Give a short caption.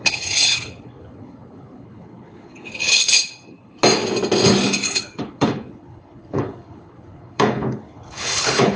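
Dishes being handled at a stainless-steel sink: a ceramic plate, cup and metal cutlery clinking and clattering, in a string of sharp knocks and several longer clattering bursts.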